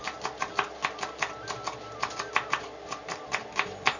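Chef's knife slicing spring onions on a wooden cutting board: quick, even chops, about four a second.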